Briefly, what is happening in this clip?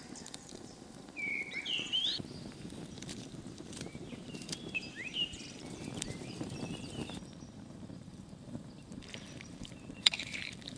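A knife chopping raw beef on a wooden cutting board, heard as sharp scattered knocks, with hands working chopped meat in a bowl.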